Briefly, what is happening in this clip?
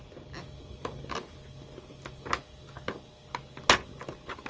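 A clear plastic face-shield sheet being worked onto the tabs of a 3D-printed frame by hand: scattered sharp plastic clicks and snaps, with rustling of the flexing sheet in a few stretches.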